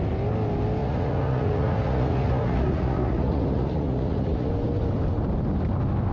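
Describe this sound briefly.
Sprint car engine at full speed on a dirt oval, heard onboard over a heavy wind rush, its pitch wavering as the car goes through the turns.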